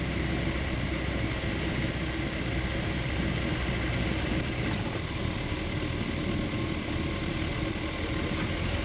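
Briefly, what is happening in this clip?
Sport motorcycle engine running steadily at low revs while riding slowly, with a constant rush of wind and road noise.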